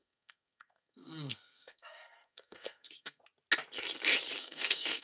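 A person's mouth making exaggerated wet kissing noises close to the microphone, mimicking a couple making out: a short falling hum about a second in, scattered lip smacks, then a loud run of rapid wet slurping and smacking from about three and a half seconds in.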